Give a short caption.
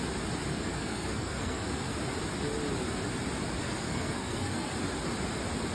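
Steady rushing of water pouring down a wide, stepped rock waterfall and splashing into the shallow pool below.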